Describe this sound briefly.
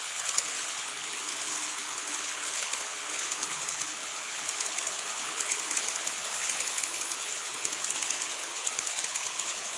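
N-gauge model trains, a KATO E259 series and a TOMIX 209 series, running on the track: a faint motor hum under a fast, steady clicking of small wheels over the rails.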